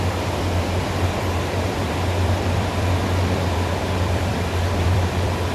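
Fast-flowing river rushing steadily, an even roar of water with a deep low rumble underneath.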